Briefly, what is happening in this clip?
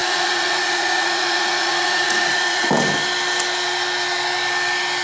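A 300 W mini hot air gun's fan running with a steady whine, used to shrink plastic wrap around product boxes.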